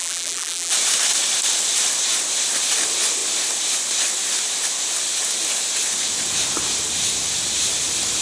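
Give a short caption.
Steady high hiss outdoors.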